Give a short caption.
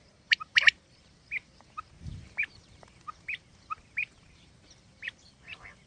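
Quails calling, rain quail with common quail: short, sharp, repeated notes given in quick series.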